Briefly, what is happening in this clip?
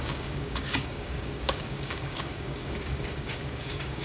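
Hair dye being worked by gloved hands: soft squishing and plastic-glove crinkling as dye is squeezed into a bowl and brushed through the hair.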